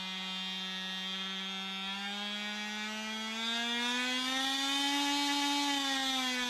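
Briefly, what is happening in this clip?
Milwaukee M18 2626-20 cordless oscillating multi-tool with a brushed motor, running free with a blade fitted: a steady, pretty loud buzzing hum at its lowest speed.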